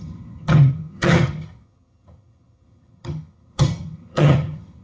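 A knife chopping raw chicken wings into pieces on a bamboo cutting board: five sharp thunks of the blade striking the wood, two about half a second in and three more about two seconds later, the first of those lighter.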